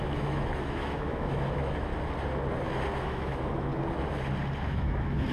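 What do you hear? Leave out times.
Outboard motor of a small fishing boat running steadily under way, a low hum under the rush of water along the hull and wake. Wind buffets the microphone throughout.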